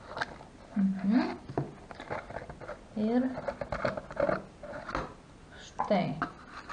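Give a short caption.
Handling and opening a cardboard gift box: scattered clicks and scrapes of the box and lid on a glass tabletop.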